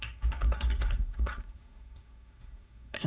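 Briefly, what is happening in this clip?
Computer keyboard typing.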